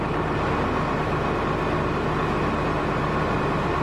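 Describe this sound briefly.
KiHa 200 series diesel railcar idling while standing at a platform, heard from inside the car: a steady low engine hum with a steady higher tone over it.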